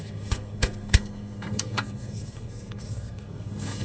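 A few sharp metal clicks and clinks from a ratchet and 17 mm socket being worked on an engine oil drain plug, mostly in the first second or so; the plug is stuck tight and does not turn.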